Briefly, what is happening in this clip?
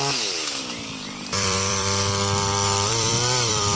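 Small petrol engine of a pole saw (long-reach tree cutter) running at high revs as it cuts branches overhead.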